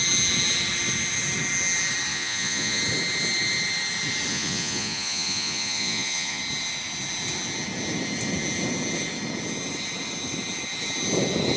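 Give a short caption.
Radio-controlled scale model of an Aérospatiale SA 315B Lama helicopter in flight.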